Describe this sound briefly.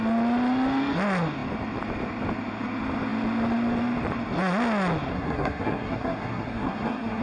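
Motorbike engine heard from the bike while riding.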